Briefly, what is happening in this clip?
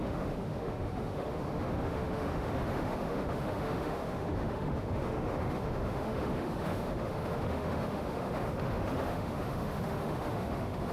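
Wind buffeting the microphone of a mirror-mounted action camera on a Suzuki Burgman 400 scooter riding at road speed, mixed with the scooter's running and road noise.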